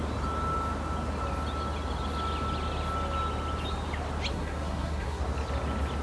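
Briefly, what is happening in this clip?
Birds chirping a few times over a steady low rumble, with a thin high tone that holds with short breaks.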